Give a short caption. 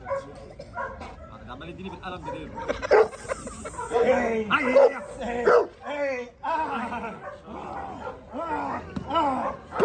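A dog barking in repeated short bursts during protection training, with human shouting mixed in and a couple of brief lulls.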